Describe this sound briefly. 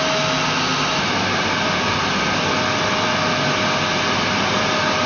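Vacuum cleaner running steadily with a constant whine.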